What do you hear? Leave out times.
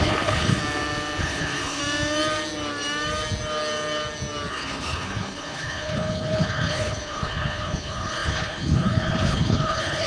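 Align T-Rex 600 Nitro radio-controlled helicopter in aerobatic flight: its two-stroke glow engine whines over a low rotor chop. The pitch swings up and down through the manoeuvres.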